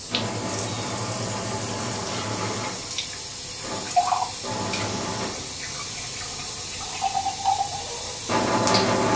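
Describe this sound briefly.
Kitchen tap running into a stainless steel sink, with hands rinsing under the stream. A few clatters and knocks of items being handled come first.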